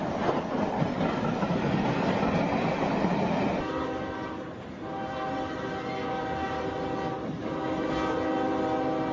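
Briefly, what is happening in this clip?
A train passing close by with a loud, steady rush of noise.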